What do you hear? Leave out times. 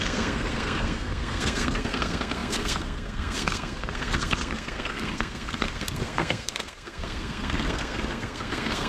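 Mountain bike riding fast downhill: wind buffeting the camera microphone in a steady low rumble, over a constant clatter of tyres on dirt and rock and the bike's frame and chain rattling, with many sharp knocks from bumps.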